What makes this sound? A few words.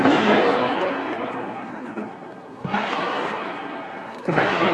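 gunshot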